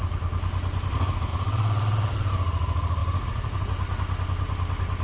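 Honda Transalp 700's V-twin engine running at low road speed with a steady pulsing beat. About a second in it picks up briefly, then eases back off about two and a half seconds in.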